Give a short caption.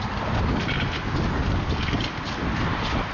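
Outdoor rumble of Onewheel boards rolling and carving on asphalt, mixed with wind on the microphone.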